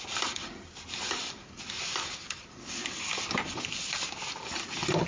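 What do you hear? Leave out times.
Handling noise of leatherette ear pads being pressed and twisted onto the plastic ear cups of JBL Tune 510BT headphones: soft rustling with scattered clicks.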